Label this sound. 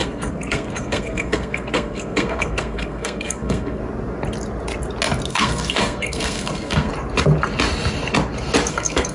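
chewing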